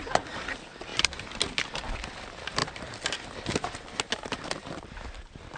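Ski-touring boots and skis handled on snow: a string of irregular sharp clicks and knocks, about two a second, thinning out near the end.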